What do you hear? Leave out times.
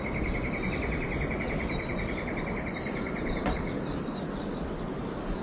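Steady low wash of ocean surf, swelling now and then, under a dawn bush chorus of many tiny high chirps.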